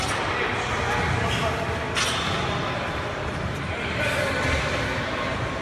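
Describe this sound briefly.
Busy gym background.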